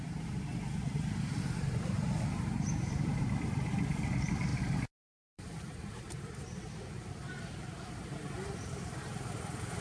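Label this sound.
motorbike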